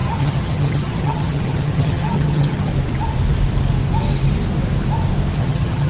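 A short animal call repeated evenly about once a second, over a low steady hum.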